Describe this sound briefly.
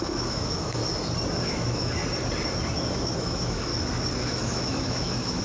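Steady, high-pitched insect trill, unbroken throughout, over a faint low rumble.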